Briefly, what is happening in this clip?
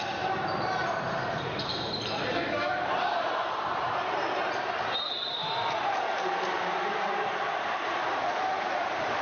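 Sounds of a basketball game in a gym, echoing in the large hall: the ball dribbling on the hardwood court over a steady mix of shouting players and chattering spectators.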